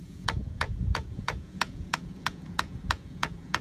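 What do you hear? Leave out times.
Hatchet striking the top of a bamboo stake, driving it into mud.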